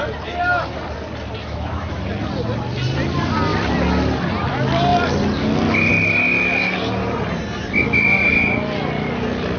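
Spectators shouting during play, with two long, steady blasts of an umpire's whistle, the first about five and a half seconds in and a shorter one about seven and a half seconds in.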